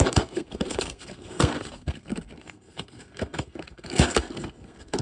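Cardboard cereal box being torn open and handled, with irregular tearing, crinkling and crackling of the packaging.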